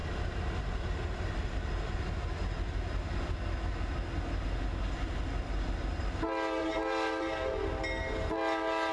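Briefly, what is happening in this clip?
Norfolk Southern diesel locomotives, a GE D9-44CW leading an EMD SD70M-2, hauling loaded coal cars past with a steady low rumble.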